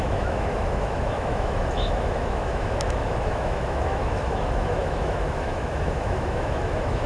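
Steady outdoor rumble of wind on the microphone, with faint distant voices from around the field.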